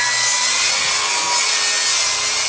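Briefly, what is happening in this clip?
Jobsite table saw ripping wooden boards: a loud, steady motor whine over the cutting noise, its pitch dipping slightly as the blade takes the load.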